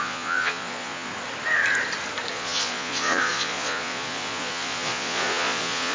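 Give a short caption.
Crows cawing a few times.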